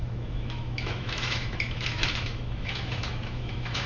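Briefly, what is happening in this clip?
Plastic packaging wrap crinkling and rustling in irregular bursts as it is pulled off a new bike's handlebar and brake levers.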